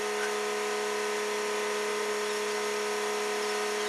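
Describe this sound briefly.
Transfer pump whining steadily as hydraulic fluid is offloaded from a tanker trailer, with a few short clicks and knocks along the way.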